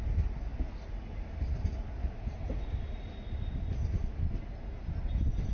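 Indian Railways passenger coaches rolling slowly past on departure: a steady low rumble of wheels on rails. A faint, thin wheel squeal comes and goes twice in the second half.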